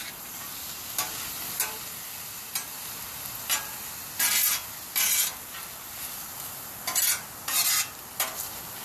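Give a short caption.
Food sizzling steadily on a steel Blackstone flat-top griddle while a metal spatula scrapes and turns it, giving many short, irregular scraping strokes against the hot plate.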